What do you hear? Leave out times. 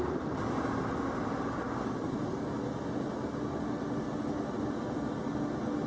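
Jelcz 120MM/2 city bus under way, heard from inside the passenger saloon: the diesel engine and ZF automatic gearbox running with a steady whine over road and body noise.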